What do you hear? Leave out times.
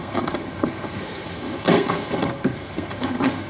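Scattered clicks and knocks from hands handling an Epson L3210 inkjet printer's plastic body.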